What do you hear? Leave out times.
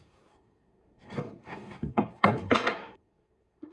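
Table saw cutting a wooden board.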